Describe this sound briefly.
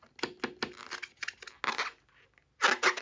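A slime-filled rubber balloon being squeezed and peeled open by hand over a glass bowl of slime, in irregular bursts of crinkling, rubbing and squishing.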